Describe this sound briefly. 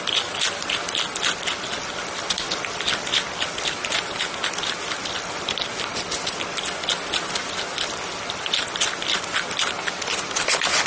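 A ground squirrel nibbling a slice of cucumber: quick runs of small crisp crunches and clicks, coming in bursts with short pauses.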